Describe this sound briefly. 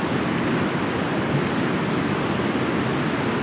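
Shallow mountain river rushing steadily over rocks.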